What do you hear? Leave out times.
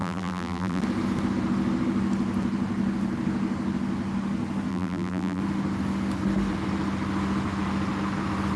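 Steady low hum over even background noise.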